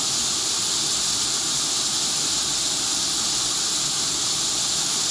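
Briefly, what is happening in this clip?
Small creek waterfall spilling over rocks into a pool: a steady, even rush of water with a bright hiss.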